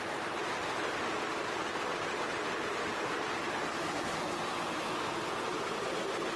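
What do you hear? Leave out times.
Water of a small waterfall and stream rushing over rocks and boulders, a steady loud rush.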